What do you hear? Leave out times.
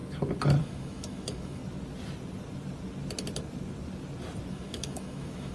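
Scattered light clicks of a computer keyboard, in short runs of a few keystrokes.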